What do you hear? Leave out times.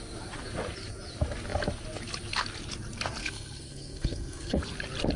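Hands scrubbing snail meat in water in a plastic bowl.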